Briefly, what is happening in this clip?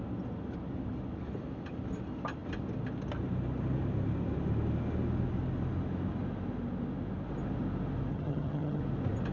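Car engine and tyre noise heard from inside the cabin while driving, a steady low rumble.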